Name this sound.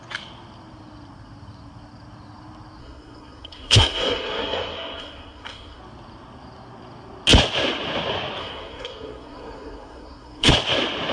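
rifle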